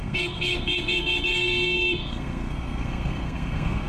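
A vehicle horn sounds four quick short toots, then one longer blast of most of a second. Underneath is the steady running, road and wind noise of the motorcycle being ridden.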